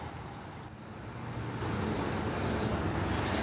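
A motor vehicle's engine running close by, a low rumble that grows louder over the second half.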